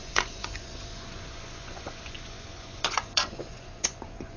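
Four faint, sharp clicks spread over a few seconds, over quiet room tone with a faint steady hum.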